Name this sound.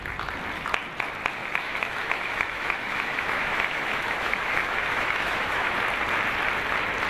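audience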